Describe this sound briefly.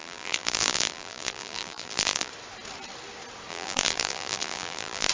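Paper being handled, creased and drawn on: many short sharp clicks and taps.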